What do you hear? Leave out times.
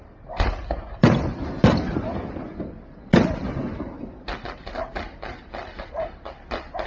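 Aerial firework shells bursting overhead.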